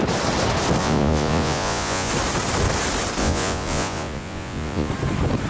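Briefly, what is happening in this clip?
Wind buffeting hard on the microphone over the rushing roar of a small jet trainer's engine as it flies past.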